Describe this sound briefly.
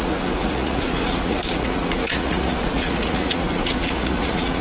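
Scattered light clicks and ticks of small parts being handled during an under-cabinet light bulb swap, over a low steady hum.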